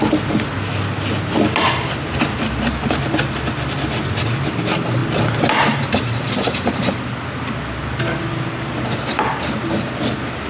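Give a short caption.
A stiff paintbrush scrubbing paint onto balsa wood, the bristles scratching in quick strokes. The scrubbing comes in long stretches with a couple of short pauses, and there are a few light knocks.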